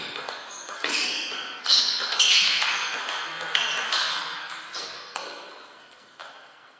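Table tennis rally: the ball clicks sharply off rackets and the table in quick succession, each click ringing briefly, for about seven seconds before the point ends.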